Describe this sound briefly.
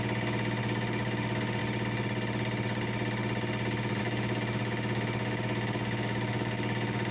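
Common-rail injector test bench running steadily with a Bosch piezo injector under test: a constant machine drone with several fixed humming tones.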